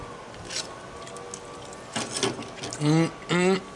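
A man making two short closed-mouth 'mm' hums near the end, the sound of someone savouring food. Before them, a few light clatters of metal tongs being handled and set down on a wire rack.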